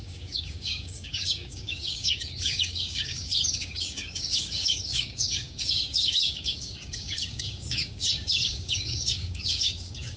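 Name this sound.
sparrow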